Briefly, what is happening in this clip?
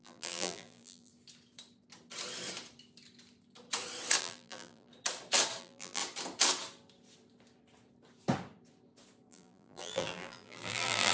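A wheel and tyre being fitted to a pickup's front hub: irregular clicks, clanks and knocks of metal parts and lug nuts going on.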